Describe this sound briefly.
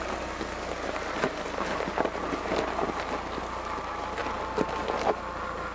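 Metal clanks and knocks as the old log splitter is dragged into position.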